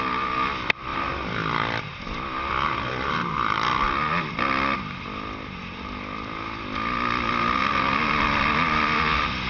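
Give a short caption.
Honda CRF250R's single-cylinder four-stroke motocross engine, heard from a camera mounted on the bike, revving up and down again and again while racing.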